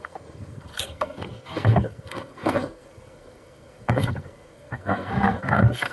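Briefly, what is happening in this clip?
A 9imod 60 kg steering servo in a Traxxas TRX-4 Defender RC crawler whirring in short, irregular bursts as it forces the bound front wheels left and right against rocks, with tyres scraping and knocking on the stone. Its gear train is a little noisy.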